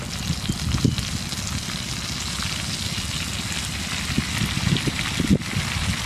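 Liver and fresh greens sizzling in a frying pan over a portable gas stove, a steady hiss with a few soft knocks as the greens go in. The sizzle cuts off abruptly near the end.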